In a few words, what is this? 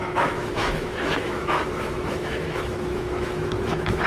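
dog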